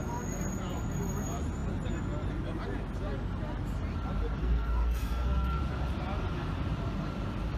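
Busy city street: a heavy vehicle's engine rumbling, louder from about halfway through with a thin steady whine over it, under the chatter of passing pedestrians.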